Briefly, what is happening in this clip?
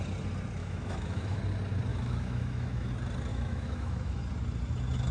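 Jeep Wrangler Rubicon's engine working under load as it crawls up a rock shelf.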